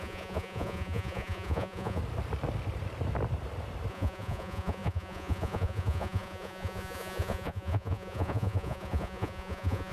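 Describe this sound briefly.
Wind buffeting the microphone of a Yamaha motor scooter riding at about 40 km/h, with the scooter's engine and road noise steady underneath.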